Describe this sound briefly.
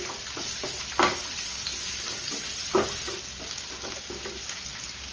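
Diced carrot, capsicum and garlic sizzling in hot sunflower oil in a nonstick frying pan.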